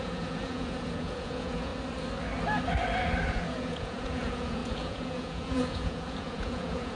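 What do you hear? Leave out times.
Buckfast honeybees buzzing steadily as they fly in and out around the entrances of small mating hives.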